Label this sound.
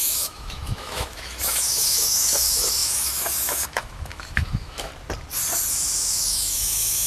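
spray can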